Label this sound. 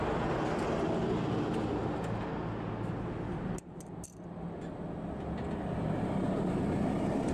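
screwdriver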